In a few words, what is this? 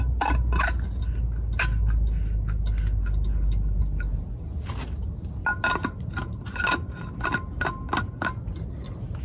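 pouring liquid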